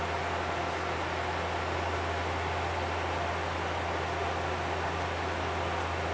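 Bombardier Q400's turboprop engines and propellers droning steadily in cruise, heard inside the cockpit: a strong steady low hum with an even hiss of airflow over it.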